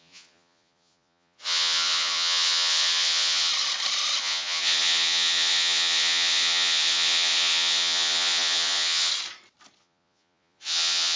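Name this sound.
chainsaw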